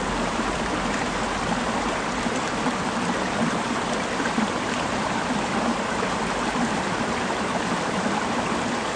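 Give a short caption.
Mountain stream running over rocks: a steady, even rush of flowing water.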